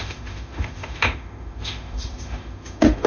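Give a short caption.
Pop and Load collapsible plastic laundry basket being pushed down and folded flat: a series of sharp plastic cracks and clacks with lighter ticks between them.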